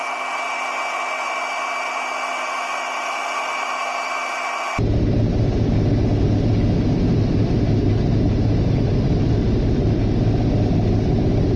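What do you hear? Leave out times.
Military helicopter turbine engines and rotors running in flight, in several clips joined by abrupt cuts.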